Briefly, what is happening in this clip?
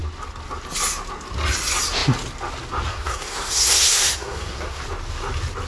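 Shampoo lathered by hand into a wet Bernese mountain dog's coat.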